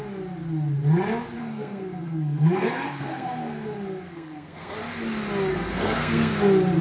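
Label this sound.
car exhaust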